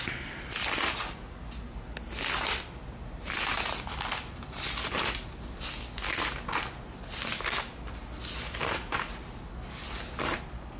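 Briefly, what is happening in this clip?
Paper rustling: about a dozen short rustles at irregular intervals, as pages are turned.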